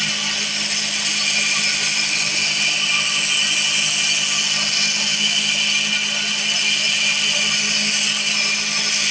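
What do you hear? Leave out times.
Electric cotton candy machine running steadily, its motor spinning the cast-iron heating head with a constant hum and a hissing whir above it, as sugar floss is spun out and wound onto a stick.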